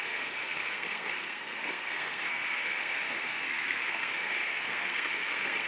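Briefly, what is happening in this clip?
Gas-powered racing go-kart running flat out, its engine heard from the onboard camera together with steady rushing wind and road noise.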